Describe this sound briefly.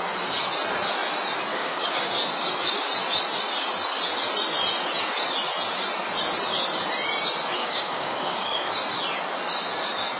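Outdoor ambience picked up by a security camera's microphone: a steady chorus of high, insect-like trilling with scattered small bird chirps over a faint hiss.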